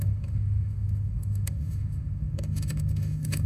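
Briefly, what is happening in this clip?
Metal prying tool tapping and scraping against oyster shells on a rock, in irregular clusters of sharp clicks, over a steady low rumble.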